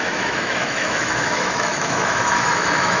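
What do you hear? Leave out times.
Lionel O-gauge toy steam locomotive running slowly on three-rail tubular track, pulling eight cars: a steady whir of its electric motor and the rumble of wheels on the metal rails.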